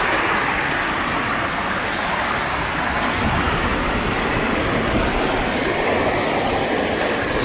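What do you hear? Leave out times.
Waterfall: a steady rush of falling water, with low gusts of wind on the microphone.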